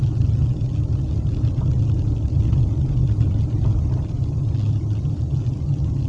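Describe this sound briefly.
Steady low rumble of road and engine noise heard inside a moving Kia Forte's cabin.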